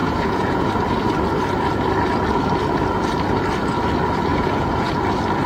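Gourmia electric egg cooker heating its water to steam the eggs: a faint, steady hiss of boiling water and steam with a fine crackle.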